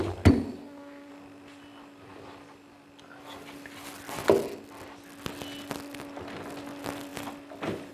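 Table microphones being handled and repositioned, picked up as a series of knocks and clicks, the loudest about half a second in and others near the middle and end, over a steady low hum.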